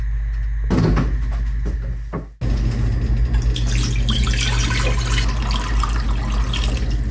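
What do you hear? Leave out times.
Kitchen work sounds over a steady low hum.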